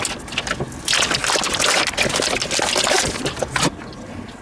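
Clear plastic bacon packaging crinkling and rustling as slices are pulled out of it, a dense crackle from about a second in that stops shortly before the end.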